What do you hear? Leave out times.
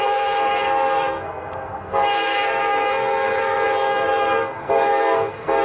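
Diesel freight locomotive air horns sounding the grade-crossing signal of long and short chord blasts, over the rumble of passing trains. The first sequence ends in a long blast whose pitch falls as the locomotive passes.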